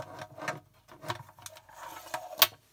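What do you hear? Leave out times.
Irregular clicks and rattles of plastic toy pieces being handled.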